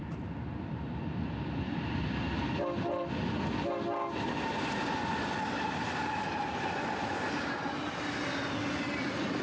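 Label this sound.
freight train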